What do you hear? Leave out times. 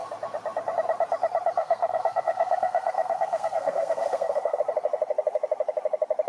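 Male toads giving their long, low, fast-pulsing advertisement trills.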